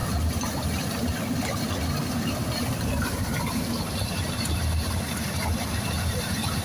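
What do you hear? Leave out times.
Pond water splashing and sloshing steadily as a packed crowd of koi churns at the surface, with a few small sharp splashes.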